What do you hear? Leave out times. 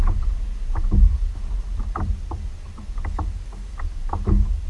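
Small waves slapping against a plastic sit-on-top kayak hull, making irregular light knocks and low thumps.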